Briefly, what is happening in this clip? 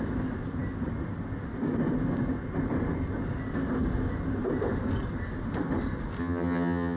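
JR East 701 series electric train running, heard from inside the carriage: a steady rumble and hum.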